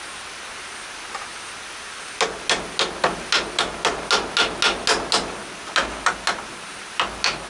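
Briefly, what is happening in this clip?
Hammer driving nails into a wooden wall frame.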